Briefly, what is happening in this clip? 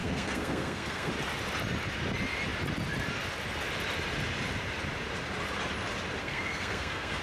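Freight train's tank cars rolling past: a steady rumble of steel wheels on rail, broken by scattered clacks of wheels over the track and a few brief, faint wheel squeals.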